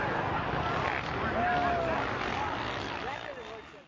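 Several voices talking over one another, with a motorcycle engine running underneath in the background. The sound cuts off abruptly at the very end.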